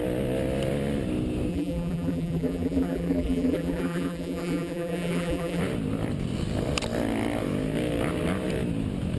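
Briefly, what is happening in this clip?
Dirt bike engine revving up and down continuously under hard riding on a trail, heard from on board and muffled.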